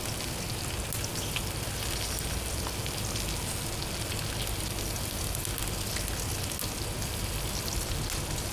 Sound effects > Natural elements and explosions
Carbón de asado - Barbeque charcoal
Ambient sounds from a traditional paraguayan barbeque, burning charcoal.